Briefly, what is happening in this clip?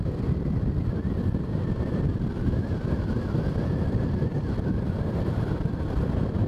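Motorbike ride through city traffic: steady engine and road noise with wind buffeting the microphone.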